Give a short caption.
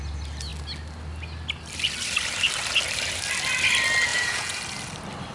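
Fermented cedar-water liquid poured from a plastic bucket through a cloth shirt into another plastic bucket, splashing and trickling as it strains.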